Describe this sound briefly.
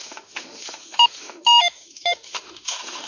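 A hand digger scraping and crunching through dry soil and straw.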